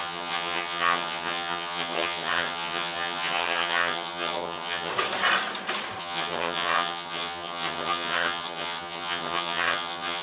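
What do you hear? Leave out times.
Several letterpress platen presses running together: a steady, rhythmic clatter of metal clicks and clanks as the platens and feed arms cycle.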